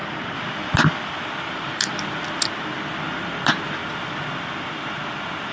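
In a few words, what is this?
computer mouse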